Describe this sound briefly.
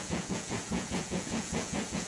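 GWR 56xx class 0-6-2 tank steam locomotive working ahead of the carriage.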